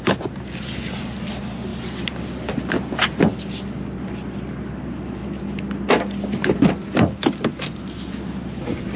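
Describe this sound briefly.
Handling noises on a Polestar 2: a scattered series of sharp clicks and knocks with rubbing and scraping from its charge-port flap and rear door being worked, over a steady low hum.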